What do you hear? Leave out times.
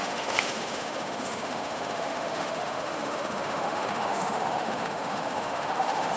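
Steady outdoor ambience: a high-pitched chorus of crickets over a soft rush of running water from the rain-swollen stream below the bridge.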